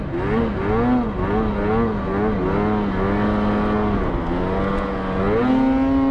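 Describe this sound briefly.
Polaris SKS 146 snowmobile engine running while riding along a snow trail, its pitch rising and falling again and again with the throttle.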